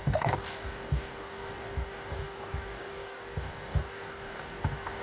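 Soft, irregular low thuds and a few clicks from mouse clicks and keystrokes on a desk, over a steady faint electrical hum.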